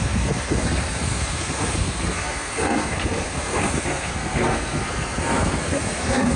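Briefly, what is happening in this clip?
Steam locomotive pulling a train of coaches away under power.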